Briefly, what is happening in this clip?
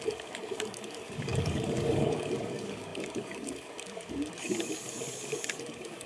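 Scuba diver breathing through a regulator underwater.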